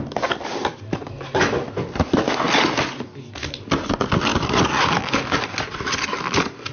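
Foil-wrapped trading card packs and their cardboard box being handled: irregular crinkling and rustling, with many short sharp clicks and scrapes as the packs come out of the box and are stacked on the table.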